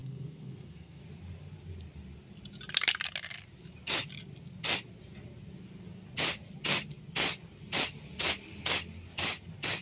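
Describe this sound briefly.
Aerosol spray-paint can spraying the black handle of a small nail-made knife.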